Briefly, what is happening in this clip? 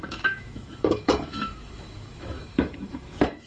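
Brass blowlamp parts and pliers clinking and knocking as the lamp is taken apart: a string of separate sharp metallic clinks, some with a short ring.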